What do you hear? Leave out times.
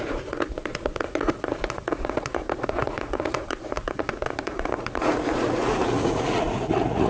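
Long fingernails scratching, rubbing and tapping on a corrugated cardboard box: a dense, crackly stream of fine scratches.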